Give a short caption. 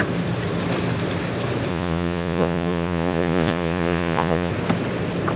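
Steady low hum of a boat engine under wind noise on the microphone and water around the hull, with a few faint clicks.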